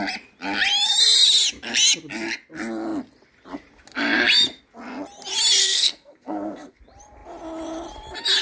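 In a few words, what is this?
piglet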